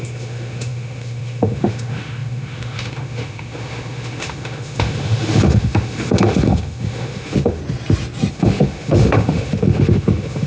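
Tumblers being handled on a homemade PVC-pipe cup turner: a run of light knocks and clatter as the cups are pulled off and fitted back onto the turner arms, starting about halfway through. A low hum at the start stops about one and a half seconds in.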